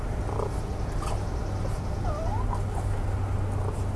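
Raccoon kits giving a few short, high chirps, with one wavering cry about halfway through, over a steady low hum.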